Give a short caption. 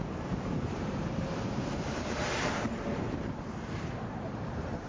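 Steady road and wind noise from inside a moving car.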